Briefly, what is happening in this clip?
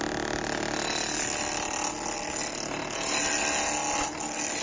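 Wood lathe running while a hand-held turning tool cuts into the spinning wooden blank, making a steady scraping hiss.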